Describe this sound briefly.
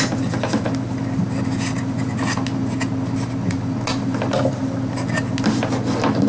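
USB cable plugs being pulled from the ports of a USB cable tester board and the cable handled.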